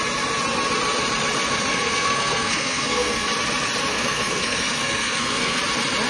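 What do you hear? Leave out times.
Wet-soybean seed-coat peeling machine running steadily, with a constant whine over its mechanical noise.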